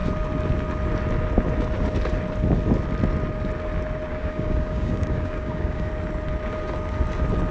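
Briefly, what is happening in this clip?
Wind buffeting the camera microphone on a moving electric off-road skateboard, a dense low rumble, over a steady high whine.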